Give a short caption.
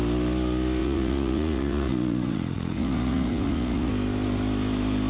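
Enduro dirt bike engine under way off-road.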